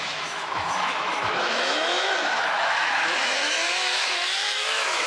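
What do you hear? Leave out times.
Drift cars sliding with engines revving up and down again and again over a constant hiss of squealing, spinning tyres.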